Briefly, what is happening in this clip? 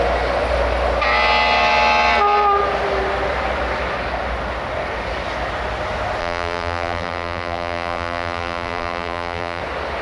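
CFR Class 65 diesel-electric locomotive approaching with a passenger train, its engine a steady low rumble.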